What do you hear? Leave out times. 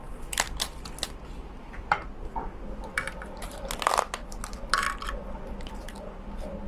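A swimming crab's shell being cracked and pulled apart by hand, close to the microphone: the top shell prised off, legs snapped and the body split, in a long run of sharp crackles, snaps and scrapes that come in clusters.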